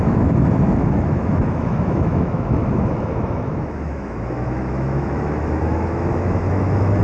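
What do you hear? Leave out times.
A moving car's wind and road noise, with gusty wind buffeting on an outside-mounted microphone.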